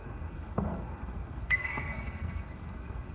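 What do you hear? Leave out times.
Baseball infield practice: four sharp knocks of balls being hit and caught in leather gloves.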